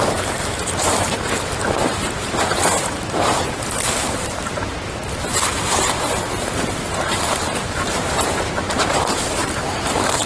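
Footsteps walking slowly over dry grass, soft crunching steps roughly once a second over a faint hiss.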